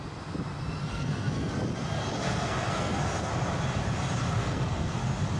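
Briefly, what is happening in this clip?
Airbus A320's jet engines spooling up with a rising whine.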